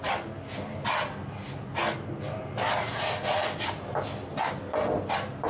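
Wooden spatula scraping and stirring through a frying pan, working milk powder into roasted gram flour (besan): irregular rubbing strokes, with a few sharper knocks near the end.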